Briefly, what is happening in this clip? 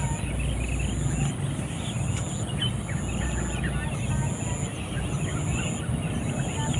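Outdoor ambience of scattered small bird chirps over a steady, high-pitched insect buzz.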